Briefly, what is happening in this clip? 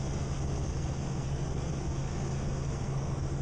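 Helicopter in flight heard from aboard: a steady, loud drone of rotor and engine with a strong low hum.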